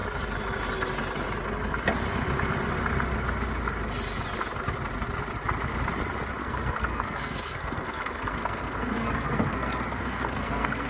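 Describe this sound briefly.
Homemade logging truck's diesel engine running steadily at low speed as the truck, under a full load of timber, crawls along a steep dirt slope. A few sharp clanks sound over it.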